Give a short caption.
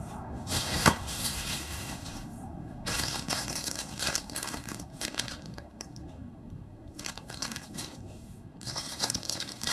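Packaging crinkling and tearing in irregular bursts, with scattered sharp clicks and knocks and a few short pauses.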